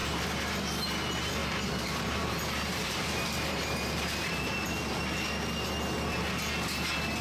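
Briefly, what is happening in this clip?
Twin-shaft shredder tearing up a chest freezer: a steady, loud grinding of sheet metal and plastic between the rotating cutters, with scattered cracks.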